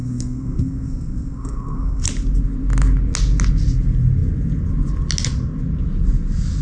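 Silicone protective case being worked and pulled off a Garmin Forerunner 955 sports watch by hand: soft rubbery rubbing with a series of sharp little clicks, several of them between two and four seconds in and a quick pair about five seconds in.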